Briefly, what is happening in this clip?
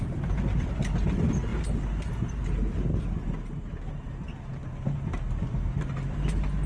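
Jeep Wrangler engine running as it drives along a bumpy dirt track, with scattered sharp rattles and clicks from the body over the ruts.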